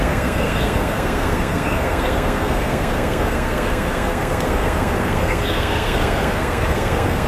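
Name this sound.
outdoor ambience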